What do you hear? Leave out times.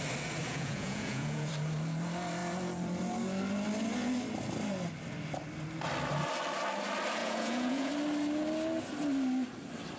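Race-prepared Volkswagen Golf Mk1 engine revving hard through a cone slalom, its pitch climbing and dropping again and again as the driver lifts off and shifts gear. The sound breaks off abruptly a couple of times where the picture cuts.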